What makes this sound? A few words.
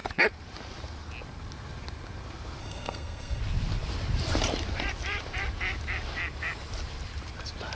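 duck call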